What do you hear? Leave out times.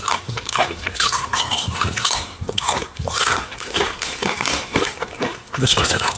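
Close-miked biting and chewing of crisp plantain chips: a dense run of sharp crunches, with a few voice-like mouth sounds mixed in.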